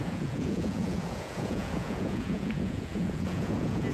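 Wind buffeting the microphone over choppy saltwater waves, a loud, uneven, gusting rush weighted to the low end.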